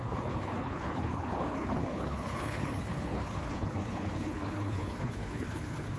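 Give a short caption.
Riding a motorcycle along a busy road: steady engine, road and traffic noise with wind rushing over the microphone.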